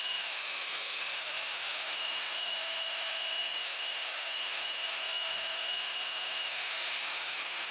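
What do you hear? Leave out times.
Small handheld electric polisher running a buffing disc against a steel knife blade clamped in a vise: a high motor whine over the hiss of the disc on metal.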